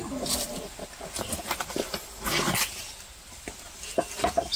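Hens clucking now and then, with scattered light knocks and rustles of dry oak-bark roofing slabs being handled.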